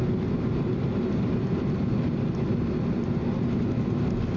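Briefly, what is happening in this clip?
Steady cabin drone of a Boeing 767-300 taxiing, its engines at low taxi power, heard inside the cabin.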